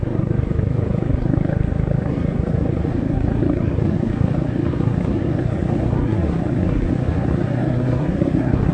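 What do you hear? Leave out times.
Motorcycle engine running steadily under way at road speed, its pitch creeping gradually upward as the bike gains speed.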